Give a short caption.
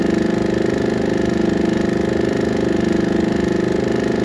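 16mm film projector running, a steady machine hum with a fast, even clatter underneath that never changes.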